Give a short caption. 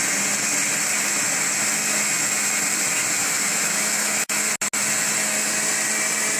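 Countertop blender running steadily at speed, blending oats, carrot and naranjilla with water.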